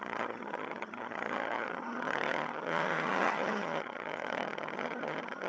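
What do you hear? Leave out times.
Yamaha Fazer YS250 motorcycle's single-cylinder four-stroke engine running while riding, mixed with wind and road noise.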